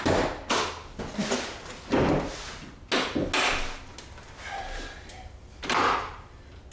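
A series of clunks and knocks as a 2001 Subaru Impreza's hood is unlatched, lifted and propped open. The sharpest knock comes about five and a half seconds in.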